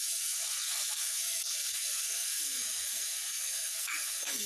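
Onion-garlic paste sizzling steadily as it fries in hot mustard oil in an aluminium kadhai, with a few short clicks of the steel stirring spoon against the pan.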